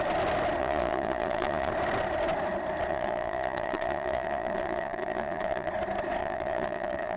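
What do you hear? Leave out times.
Cagiva Elefant 600 motorcycle engine running steadily while riding on a dirt road, mixed with wind and road noise.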